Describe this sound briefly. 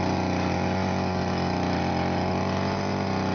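Small petrol-engined mini tiller running steadily as its tines work the soil between the beds.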